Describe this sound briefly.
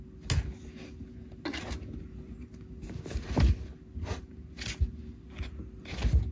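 Kittens shuffling and scratching about inside a cardboard cat-house: irregular rustles and scrapes on cardboard.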